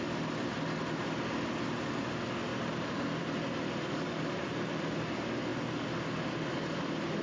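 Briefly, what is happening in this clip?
A steady mechanical hum with a hiss over it.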